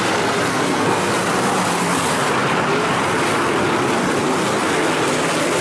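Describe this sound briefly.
IMCA Stock Car V8 engines at racing speed on a dirt oval: a loud, continuous drone of several engines at once, their notes overlapping and rising and falling.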